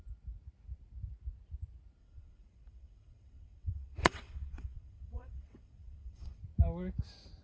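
A golf club striking a golf ball in a full swing off the fairway: one sharp, loud crack a little past halfway, over a steady low rumble.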